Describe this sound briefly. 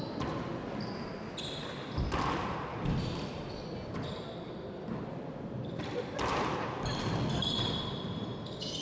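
A 40x20 handball rally.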